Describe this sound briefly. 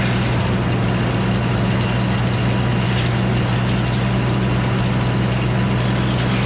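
Frick circular sawmill running steadily while its big circular blade saws a red oak log on the carriage. The machine sound shifts several times as the carriage feeds through the cut and comes back.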